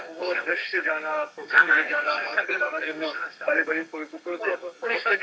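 Only speech: a man talking continuously.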